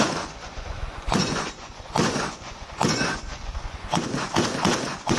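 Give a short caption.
Pistol shots fired in a competition stage, each a sharp crack with a short echo.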